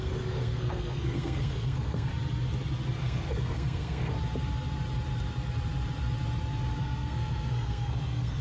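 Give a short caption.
Steady rush of airflow around the cockpit of a Twin Astir glider in flight, low and even, with a thin tone sliding slowly up and down in pitch over it.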